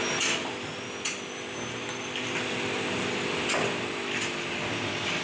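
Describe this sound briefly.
Automatic juice bottle filling machine running: a steady motor hum with the conveyor, broken by a few sharp clacks as the air-driven filling nozzles cycle.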